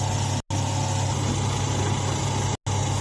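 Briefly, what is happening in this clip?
Hydraulic straw baler's power pack, its electric motor and hydraulic pump, running with a steady low hum.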